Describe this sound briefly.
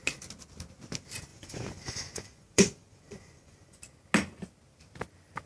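Sphynx cats batting a hard plastic toy ball about: scattered light taps and knocks.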